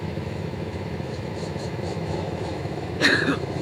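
Racing ATV engines idling together at the start line, a faint steady low rumble. Two short, louder sounds come near the end.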